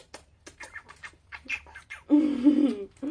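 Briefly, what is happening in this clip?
Repeated light kiss smacks on a baby's cheek.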